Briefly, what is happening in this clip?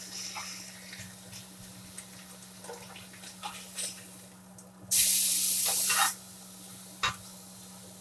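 Meat frying in a cast-iron skillet over a gas burner with a steady faint sizzle.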